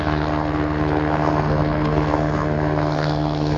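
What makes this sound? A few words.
airboat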